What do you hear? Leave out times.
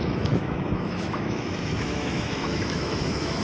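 Wind buffeting the microphone while riding a bicycle.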